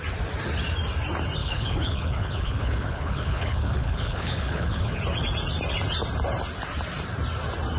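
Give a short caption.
Open-air park ambience: a steady background hum and rush of noise with faint bird chirps now and then.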